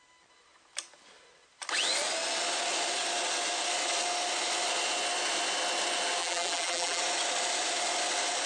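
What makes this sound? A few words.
vacuum cleaner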